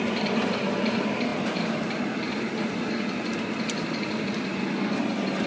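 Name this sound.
machine hum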